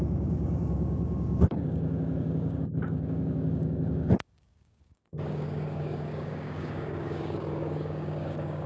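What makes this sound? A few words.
helicopter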